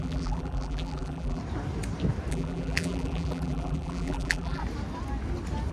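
Indistinct chatter of passers-by on a busy seaside promenade over a steady low rumble, with a few sharp clicks scattered through.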